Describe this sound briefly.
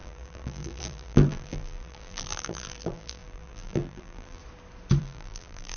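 Spray-painted tape being peeled and torn off a gel blaster rifle by gloved hands, the tape crackling and ripping, with about four sharp knocks as the blaster is handled.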